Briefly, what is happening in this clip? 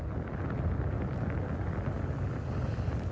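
Wind rushing over the microphone of a phone held on a moving motorcycle, with the bike's steady engine and road noise underneath.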